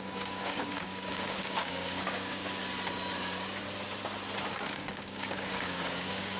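A CAT 336D hydraulic excavator running steadily while its arm tears into a wood-framed building, with timber cracking and splintering and debris crashing down. The cracks come in clusters, thickest near the start and again about four and a half seconds in.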